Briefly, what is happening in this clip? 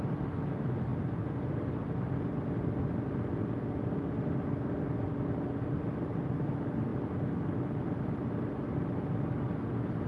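Steady road and engine noise inside a car cruising on a motorway, with a constant low hum running under the tyre rumble.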